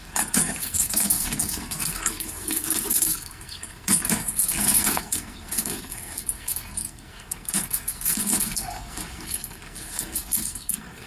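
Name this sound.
swing chains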